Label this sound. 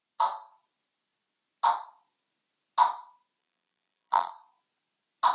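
parrot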